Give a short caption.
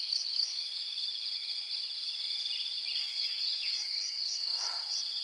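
Insects chorusing: a steady high drone.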